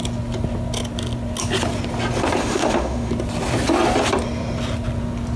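Duckbill appliqué scissors snipping cotton fabric in a handful of short, separate cuts, trimming the appliqué fabric close to the embroidery stitch line.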